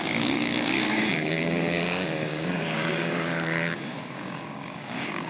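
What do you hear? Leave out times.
Motocross dirt bikes riding the track, engines revving up and shifting through the gears again and again. The sound swells and dips as the bikes come near and move away.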